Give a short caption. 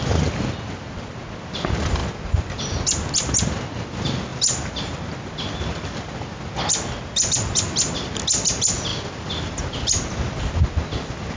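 A flock of green-headed tanagers calling: many short, high, thin chirps, coming in quick clusters of several at a time.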